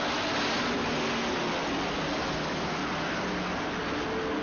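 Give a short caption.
Several race trucks' engines running together as the field laps the track: a loud, steady blend of engine noise with no single pass standing out.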